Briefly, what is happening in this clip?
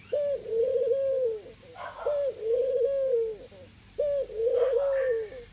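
Ringneck dove cooing.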